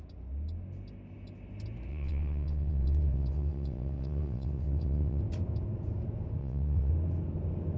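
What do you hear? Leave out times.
Car engine and road noise heard inside the cabin.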